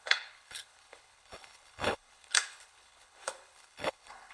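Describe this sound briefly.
Hand tools and bicycle parts being handled: scattered metallic clicks, clinks and short scrapes of hex keys and components, in irregular bursts with quiet gaps between them.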